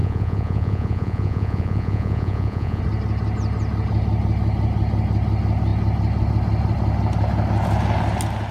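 A vehicle engine idling steadily, a low hum that cuts off suddenly near the end.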